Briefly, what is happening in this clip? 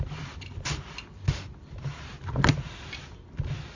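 Cloth rubbing and wiping across a sprayed plastic cutting mat, in irregular swishing strokes with a few sharper knocks.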